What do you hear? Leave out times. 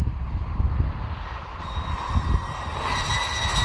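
Hyundai Veloster N ETCR electric race car at speed: its mid-mounted electric motor whines in several tones that rise in pitch as it accelerates, over a low rumble of tyres and wind when it passes close.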